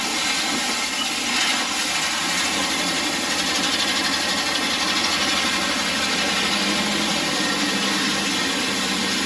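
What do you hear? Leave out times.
Gravel spreader truck running, its rear spinner flinging gravel onto the ground as the truck drives slowly: a steady rush of stones over the truck's engine.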